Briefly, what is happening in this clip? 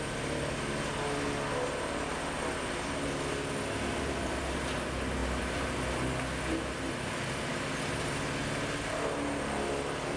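Morbark tub grinder running under load, its diesel engine and hammermill grinding logs and brush in a steady, dense mechanical din. A thin, steady high whine runs through it.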